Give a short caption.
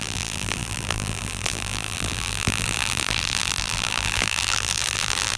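Food frying in hot oil in a pan. A few sharp crackles come over a faint sizzle.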